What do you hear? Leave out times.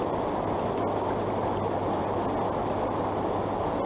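Steady rushing of a shallow, rocky trout stream flowing around the wader.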